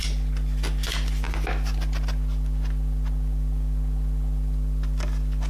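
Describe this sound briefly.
Hands handling a CD and its paper booklet: scattered sharp clicks and short paper rustles.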